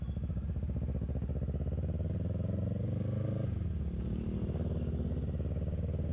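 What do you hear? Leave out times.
Motorcycle engine running under way, a steady low drone whose pitch climbs several times as it is throttled up.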